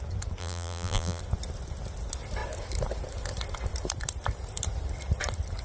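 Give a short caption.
Wood campfire crackling, with irregular sharp pops and snaps over a steady low rumble.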